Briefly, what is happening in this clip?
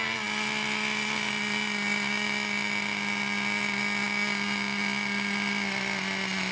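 Small nitro engine of a radio-controlled monster truck running steadily while its carburettor is adjusted with a screwdriver.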